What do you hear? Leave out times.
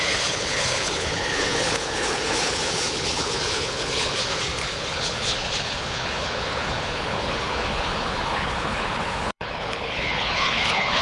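Airbus A320-family jet airliners on final approach, passing low overhead: a steady jet roar with a faint high whine that slowly falls in pitch.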